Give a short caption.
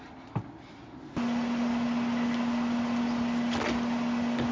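Unicycle landing hops on a wooden deck.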